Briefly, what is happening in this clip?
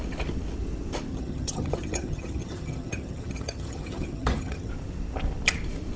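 Close-miked eating: a man chewing naan and chicken curry, with irregular wet mouth smacks and clicks. Soft naan is torn by hand and dipped into the thick curry.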